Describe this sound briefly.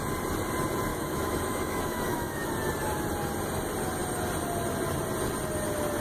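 Engine and road noise inside the cab of an emergency response vehicle driving to a call, loud and steady. A faint whine holds one pitch.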